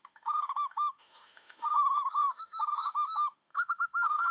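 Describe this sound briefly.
Several zebra doves (perkutut) cooing and answering one another, their quick rippling coo phrases overlapping almost without a break.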